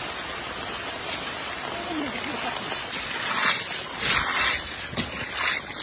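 Makhana (fox nut) seeds poured and swept out of a cane basket onto a heap, giving a gritty rushing rattle in several bursts from about halfway through, over a steady outdoor hiss.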